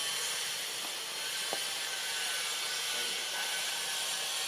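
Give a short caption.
Steady high-pitched drone of tropical forest insects: a dense hiss threaded with faint steady high tones.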